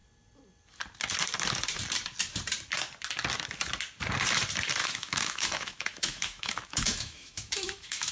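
A small dog's toenails clicking and tapping rapidly and irregularly on a wooden parquet floor as it prances about, starting about a second in; the Shih Tzu's nails are overdue for a trim.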